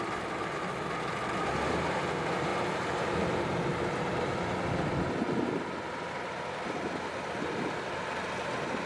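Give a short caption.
Kubota DC-105X rice combine harvester running steadily as it cuts ripe rice, its diesel engine and threshing machinery making a loud, even mechanical noise.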